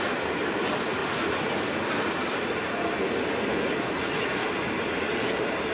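Steel wheels of a long string of grain hopper wagons on a freight train rolling slowly along the track, a steady rumble and clatter of wheels on rail.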